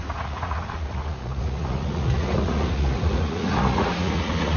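Bus's diesel engine labouring up a steep, rough climb, growing louder as it approaches, its pitch wavering up and down.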